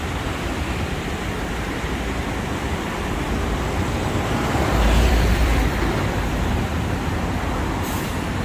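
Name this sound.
ocean waves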